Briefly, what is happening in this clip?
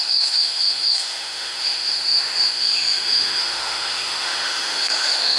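Insects chirping.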